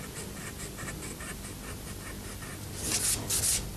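A rubber scrubbing ink off the surface of an inked bromoil print, lifting ink to brighten the highlights. It makes faint short scratchy strokes, about four or five a second, then two louder brisk rubs near the end.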